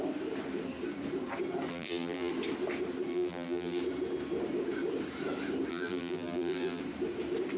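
The small electric drive motors of a TI-Innovator Rover robot car running, a steady low fluttering hum, with a few light handling clicks about two seconds in.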